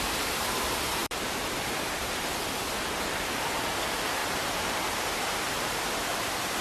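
Steady, loud rush of a large waterfall heard close to its plunge pool, the sound of Ditumabo Mother Falls' water crashing down. The sound drops out for an instant about a second in.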